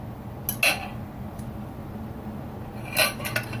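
Metal fork clinking against a glass mixing bowl while egg batter is poured out: one sharp clink about a second in, then a short run of lighter clinks near the end.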